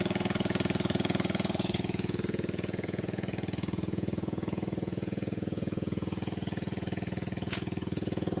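A boat's engine running steadily with a fast, even beat. Two short clicks come near the end.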